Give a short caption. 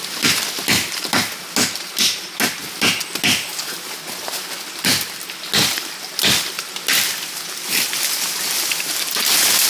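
Trickling stream water with scattered clicks.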